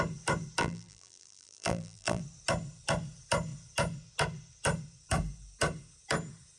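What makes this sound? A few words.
hammer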